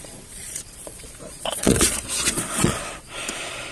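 Handling noise on a plastic kayak: a few sharp knocks and rustles as a large fish and a lip grip are shifted about. The two loudest knocks come about a second apart near the middle.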